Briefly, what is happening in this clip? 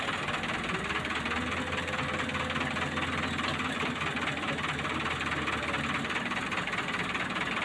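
Doosan Daewoo wheeled excavator's diesel engine running steadily throughout, its pitch rising and falling a few times as it works the boom and bucket. The machine is stuck in loose earth and is labouring to free itself.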